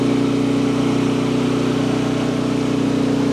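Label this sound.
sawmill engine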